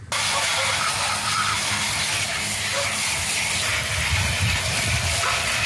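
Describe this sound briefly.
Garden hose spraying water onto a plastic car grille.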